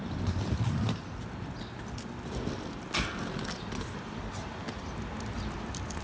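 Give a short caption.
Footsteps and scattered clicks on a pavement sidewalk over a steady low rumble of street noise.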